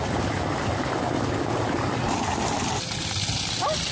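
Water from a garden hose gushing out and splashing onto leaves and soil, a steady hiss. A short squeak comes near the end.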